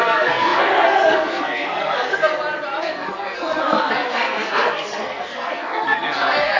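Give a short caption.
Chatter of many people talking at once, overlapping voices in a large meeting room.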